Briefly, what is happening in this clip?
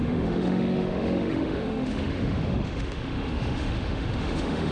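Road traffic close by: motor vehicle engines running steadily over road noise.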